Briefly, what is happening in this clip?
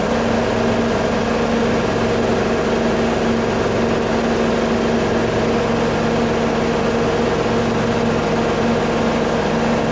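Melag Vacuclav 31B autoclave running a test cycle: a steady mechanical hum with several steady tones.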